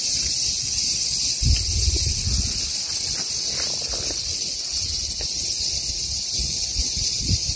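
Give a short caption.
Steady high-pitched insect chorus from the surrounding trees.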